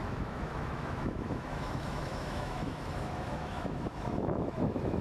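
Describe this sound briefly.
City street traffic.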